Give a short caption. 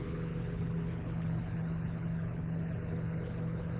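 Rice-husk grinding mill driven by a 6.5 hp petrol engine, running steadily at constant speed with an even mechanical hum.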